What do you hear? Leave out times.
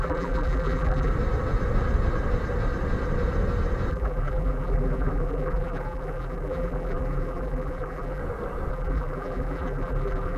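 Wind rushing over a bicycle-mounted camera's microphone, with steady road and tyre noise from a bike riding along.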